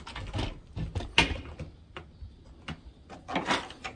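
Hands handling a bench chain grinder: a scatter of light knocks and clicks, the loudest about one and a half seconds in, and a short scrape near the end.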